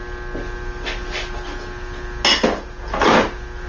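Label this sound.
impact wrench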